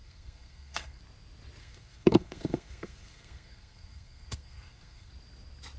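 Scattered knocks and thuds, the loudest a quick cluster of three about two seconds in, over a thin steady high insect buzz.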